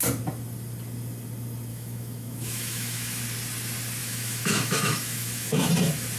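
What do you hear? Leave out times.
A quick run of five or six sharp clinks.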